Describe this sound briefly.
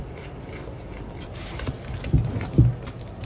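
Fork stirring thick carrot cake batter in a stainless steel pot, with a few soft knocks of the fork against the pot.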